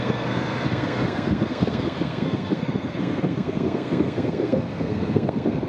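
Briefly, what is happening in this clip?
Boeing 787-8 Dreamliner's twin jet engines running at taxi power: a steady rumble with a faint, even high whine as the airliner taxis.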